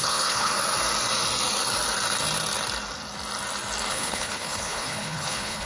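Aerosol can of shaving cream spraying foam into a glass: a steady hiss that dips briefly about two and a half seconds in, then resumes and stops just before the end.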